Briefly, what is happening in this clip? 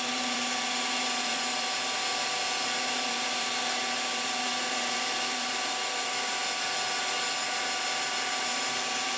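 CNC router spindle running at high speed as its small bit mills a fibreglass sheet: a steady whine over a constant hiss of cutting noise.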